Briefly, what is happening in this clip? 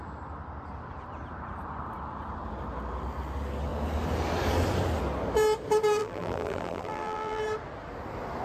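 Road traffic passing.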